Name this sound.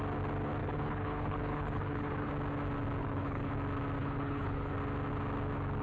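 snowmobile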